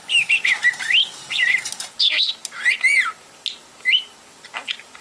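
Pet budgerigar chattering: a run of short chirps and warbled whistles that sweep up and down, with a longer rising-and-falling call about halfway through, then quieter near the end.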